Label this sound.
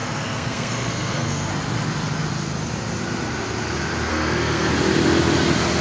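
vehicle engine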